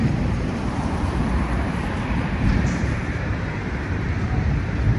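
Storm wind gusting over the microphone as a steady rushing noise with a heavy, uneven low rumble, rising again near the end.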